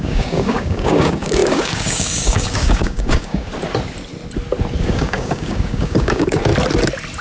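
Spinning reel being cranked, with scattered clicks and knocks from the tackle and landing net as a rainbow trout is brought to the net.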